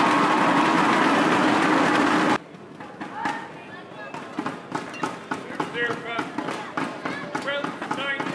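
Badminton arena crowd cheering loudly between points, cut off abruptly about a third of the way in. After that, a rally: sharp racket strikes on the shuttlecock and squeaking court shoes over a quiet crowd murmur.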